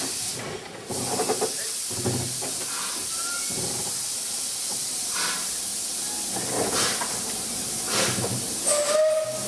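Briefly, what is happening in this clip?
Isle of Man Railway narrow-gauge steam locomotive standing at a station with a steady steam hiss.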